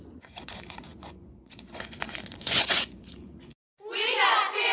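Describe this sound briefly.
Foil and plastic packaging being handled: faint rustles and clicks over a low hum.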